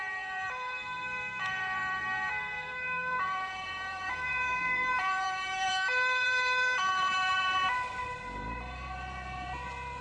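Dutch ambulance's two-tone siren on an urgent A1 run, switching between a high and a low note about once a second. It is loudest as the ambulance passes close, from about five and a half to seven and a half seconds in, then fades as it moves off, with low vehicle engine and tyre noise rising near the end.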